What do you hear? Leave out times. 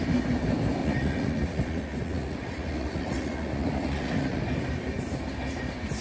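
Passenger coaches of a long Indian Railways express rolling past at close range: continuous wheel rumble and clickety-clack over the rail joints, with a thin wheel squeal.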